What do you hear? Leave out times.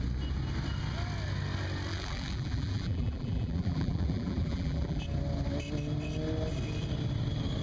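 A column of motorcycles riding past on a rain-wet street, engines running with a steady rumble.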